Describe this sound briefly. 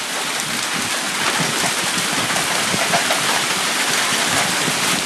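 Hail mixed with heavy rain pelting the lawn, pavement and shrubs: a dense, steady patter of countless small hard hits.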